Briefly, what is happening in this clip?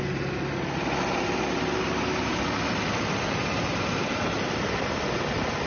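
John Deere 4045T four-cylinder turbocharged diesel in an Atlas Copco QA58 generator running steadily.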